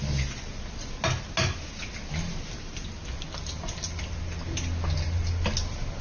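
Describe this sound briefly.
Cooking spoon spreading tomato sauce over pasta in a glass baking dish: faint scattered clicks of the spoon against the dish.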